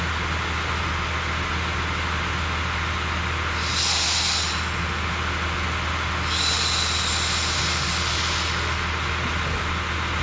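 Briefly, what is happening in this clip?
RA2 diesel railcar heard from inside the passenger cabin while running: a steady low engine drone with rolling wheel-on-rail noise.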